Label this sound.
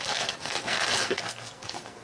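rustling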